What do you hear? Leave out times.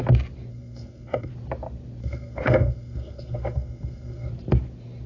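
Handling noise of squishy toys being moved close to the microphone: a run of scattered soft knocks and thumps.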